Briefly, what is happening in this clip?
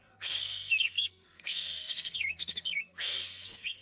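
A caged male leafbird (cucak ijo) singing without pause.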